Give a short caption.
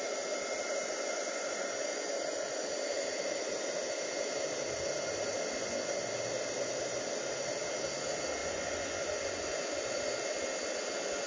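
Handheld embossing heat gun running steadily, blowing hot air to melt clear embossing powder: an even rush of air with a faint high whine.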